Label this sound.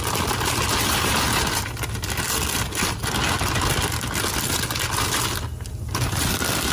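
marshmallows pouring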